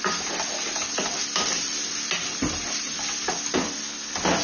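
Sliced onions sizzling in freshly added vegetable oil in a frying pan, starting to sauté: a steady hiss with about six sharp ticks and taps scattered through it.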